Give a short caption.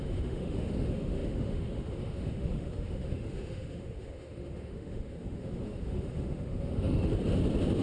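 Wind rumbling over the microphone of a GoPro held low to the snow, mixed with the hiss and scrape of an alpine snowboard's edge carving through groomed snow.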